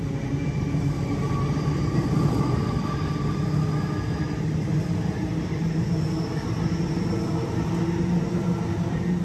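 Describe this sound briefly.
Sydney Trains Waratah double-deck electric train passing close along the platform.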